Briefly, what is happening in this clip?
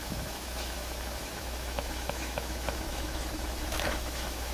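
Steady hiss of a flat-top griddle frying roti canai.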